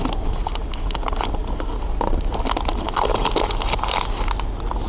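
Paper wrapper on a stick of butter being peeled open by hand: an irregular run of short crackles.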